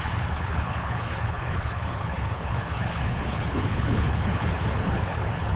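Union Pacific diesel locomotives passing with a freight train, a steady heavy rumble of engines and wheels on the rails.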